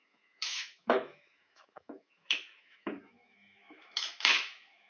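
Aluminium soda cans of carbonated tonic water and bitter lemon being opened by their ring-pull tabs: the gas escapes in a sharp hiss, once near the start and again about four seconds in, with small clicks and knocks of the tabs and cans in between.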